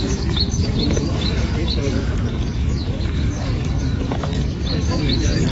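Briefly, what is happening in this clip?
Sika deer close by tearing and chewing leafy branches, under a steady murmur of people's voices in the distance and faint, repeated high chirps.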